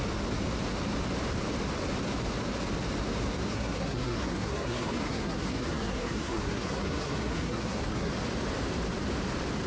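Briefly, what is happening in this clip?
Mountain stream water rushing over rocks: a loud, steady, unbroken rush.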